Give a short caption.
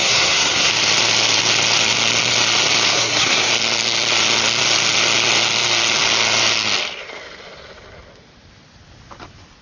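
Battery-powered Husqvarna 325iLK string trimmer running steadily at full speed with .080 square trimmer line, edging grass along a concrete curb: a constant motor hum under the hiss of the spinning line cutting grass and striking the concrete edge.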